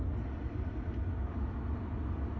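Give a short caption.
Ford Maverick's HVAC blower running, a steady rush of air from the vents in the cab.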